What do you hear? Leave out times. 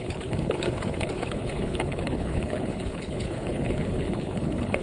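Montague Paratrooper Pro folding mountain bike rolling along a gravel trail. There is a steady rumble and crunch from the tyres on the gravel, with small clicks and rattles from the bike.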